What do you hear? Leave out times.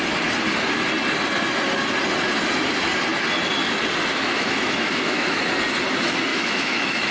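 Container wagons of a long freight train rolling past close by: a steady rumble and rattle of steel wheels on the rails, with wheelsets clicking over rail joints and a thin, high wheel squeal above.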